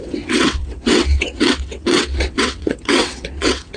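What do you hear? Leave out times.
Crunchy snack sticks being bitten and chewed close to the microphone.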